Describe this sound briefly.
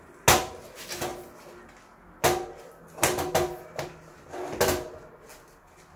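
Bicycle tyre being forced onto its rim by gloved hands. Rubber rubs and scrapes, and there are several sharp snaps as the tyre slips over the rim.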